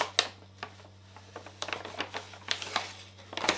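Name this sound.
plastic bag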